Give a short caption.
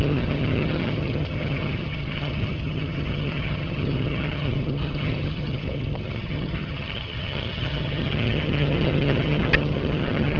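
Mountain bike riding fast down a dirt singletrack: wind buffeting the camera microphone over the rolling of the tyres on dirt, with a few sharp knocks and rattles as the bike hits bumps.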